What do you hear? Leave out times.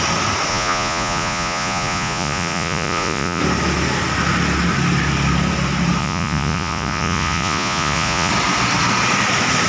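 Road traffic on a rain-wet highway: car, motorbike and bus engines with tyre hiss on the wet road surface, swelling in loudness several times as vehicles pass close by.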